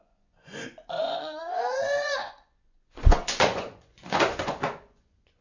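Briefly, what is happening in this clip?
A man's wordless, delighted vocal noises.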